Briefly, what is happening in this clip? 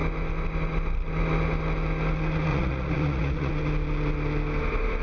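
2006 Suzuki GSX-R600's inline-four engine with a Two Brothers aftermarket exhaust running at cruising speed, heard from a camera on the bike, with heavy wind rush. The engine note steps to a new pitch a few times as the throttle and gears change.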